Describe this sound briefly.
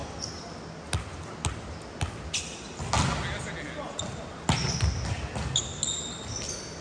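Indoor volleyball game on a hardwood gym floor: the ball being hit and thudding, with short high sneaker squeaks and players' voices and shouts, all echoing in the large hall.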